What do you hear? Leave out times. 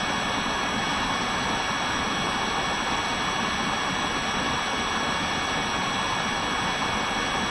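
Steady room noise: an even hiss with a few faint, steady high-pitched whines, unchanging throughout.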